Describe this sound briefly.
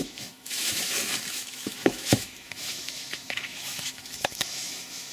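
Clear plastic packaging bags crinkling and rustling in irregular bursts as they are handled and pulled open in a cardboard box, with scattered sharp clicks and knocks.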